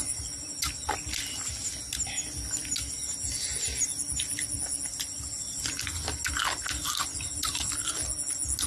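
A person chewing food close to the microphone: irregular soft clicks and smacks of the mouth, more of them a few seconds before the end.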